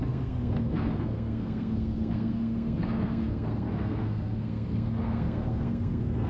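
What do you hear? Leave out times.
Sea-Doo jet ski's engine running at speed with a steady drone.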